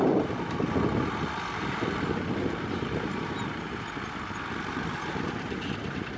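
Kubota M6040SU tractor running as it drives with a rear rotary tiller, a steady engine drone that is loudest for the first half second and then slowly fades.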